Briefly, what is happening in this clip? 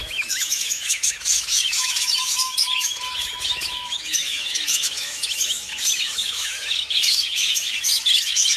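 A crowd of caged budgerigars chattering and chirping nonstop, a dense high twittering with no pauses.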